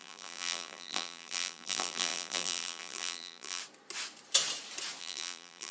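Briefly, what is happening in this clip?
Macaw flapping its wings while hanging upside down from a shower curtain rod: a long run of irregular flutters with feathers brushing against the curtain, and a few louder bursts along the way.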